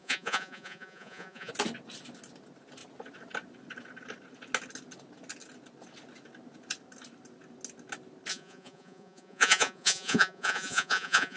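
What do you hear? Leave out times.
Ratchet wrench clicking in quick runs as the license plate bolts are tightened, with scattered small metal taps and knocks between the runs.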